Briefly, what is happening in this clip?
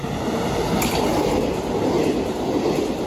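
Taiwan Railway train running past.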